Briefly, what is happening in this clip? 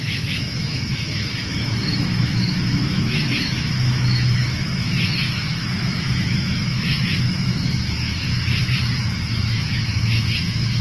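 A chorus of crickets and other night insects: a steady high trill.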